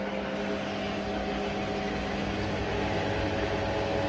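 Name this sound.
mechanical hum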